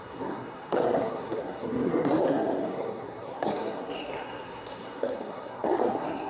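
Soft tennis rackets hitting the soft rubber ball: three sharp pops a couple of seconds apart, the first the loudest, each ringing on in a large hall. Short high squeaks of shoes on the court in between.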